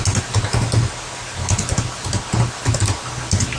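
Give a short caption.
Typing on a computer keyboard.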